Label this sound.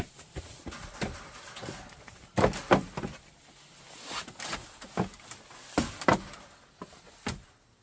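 whistle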